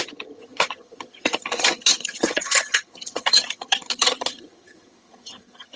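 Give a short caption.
Utility knife cutting a hole through a plastic bucket lid.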